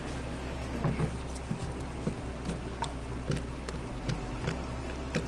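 Scattered clicks and knocks of a plastic tub of chocolate spread being set down and handled, the loudest about three and a half seconds in, over a steady low hum.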